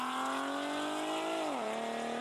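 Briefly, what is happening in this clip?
Nissan 370Z's V6 accelerating hard away.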